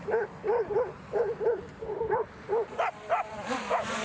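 Dogs barking rapidly and repeatedly, about three short barks a second, at a drone flying low over them.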